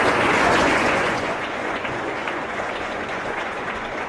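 Audience applause, many hands clapping together, fading away over the last few seconds.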